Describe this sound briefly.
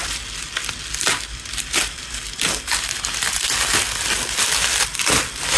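Plastic mailer bag crinkling and being torn open by hand.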